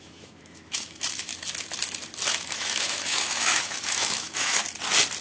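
Clear plastic packaging bag crinkling and rustling as hands handle it. It starts about half a second in, grows louder in the middle and keeps going to the end.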